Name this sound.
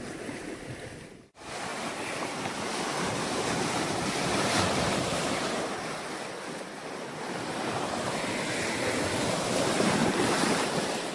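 waves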